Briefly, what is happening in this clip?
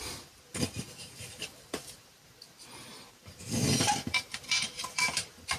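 Hands handling a laser printer's fuser assembly on a wooden table: scattered clicks and knocks of plastic and metal parts.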